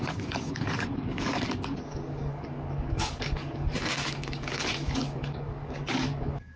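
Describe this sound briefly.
Soft plastic wet-wipe packs crinkling and rustling as they are handled, with many sharp clicks from the plastic flip-top lids.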